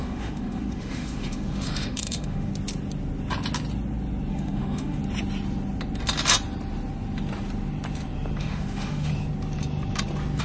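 Small metal parts clinking and scraping: bolts and nuts being handled and fitted against a steel machine frame, a few sharp clicks standing out, over a steady low hum.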